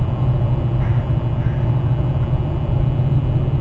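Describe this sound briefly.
A steady low rumble.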